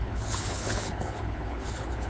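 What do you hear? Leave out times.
Paper cups slid and shuffled across a quilted fabric mat.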